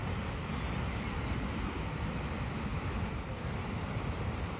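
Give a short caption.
Steady rush of a large volume of whitewater pouring down a steep, smooth rock slide rapid.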